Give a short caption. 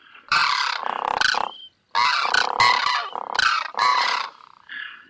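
Cranes (koonj) calling in a loud, overlapping chorus of honking, trumpeting calls, coming in bursts with brief pauses between them.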